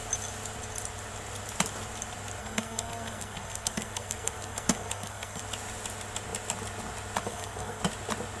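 Irregular small clicks and taps as the parts of a manual hydraulic cable-lug crimping tool and a cable lug are handled and fitted into the crimping jaw, over a steady low hum.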